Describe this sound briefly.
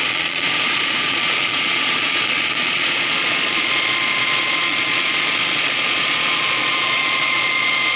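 Breton Huracan stone and ceramic saw running with a steady machine hum.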